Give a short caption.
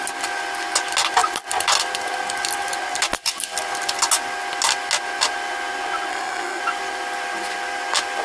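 Irregular sharp clicks, snaps and clinks as a laptop battery pack's plastic case is pried apart with a screwdriver and its 18650 lithium-ion cells are pulled out, their metal tabs worked free and the cells set down. A faint steady hum runs underneath.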